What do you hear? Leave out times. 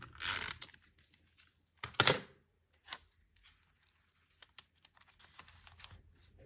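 Paper and card being handled: rustling and crinkling as a cut-out picture is fitted into a journal page.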